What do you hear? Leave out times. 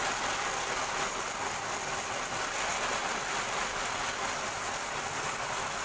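Homemade bandsaw running steadily as its blade rips a long plank lengthwise.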